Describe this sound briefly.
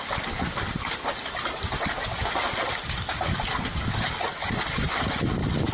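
German shepherd puppy pawing and splashing in a plastic tub of water.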